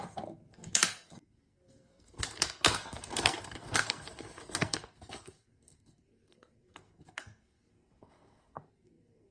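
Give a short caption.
Dry ingredients being tipped and scooped into a glass bowl of rolled oats: chia seeds rattling out of a plastic tub and protein powder spooned from a crinkly resealable bag.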